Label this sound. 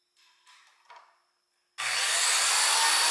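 miter saw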